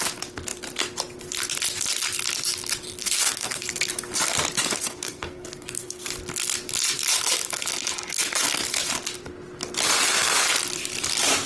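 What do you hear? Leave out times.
Foil Pokémon booster-pack wrappers crinkling and tearing as packs are ripped open by hand, in repeated bursts with short pauses between, over a faint steady hum.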